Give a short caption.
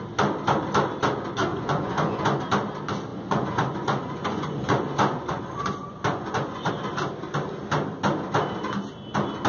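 Metal spatulas chopping and tossing shaved shawarma chicken on a stainless-steel tray.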